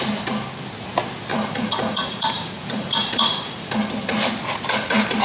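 Scattered light clicks and taps of people moving about a stage and handling props on a table, with a few sharper clicks in the middle.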